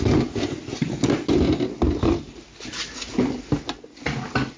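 Handling noises from unboxing a flux-core welder: irregular clicks, knocks and light rattles as the machine and its wire compartment are opened and checked for the wire spool.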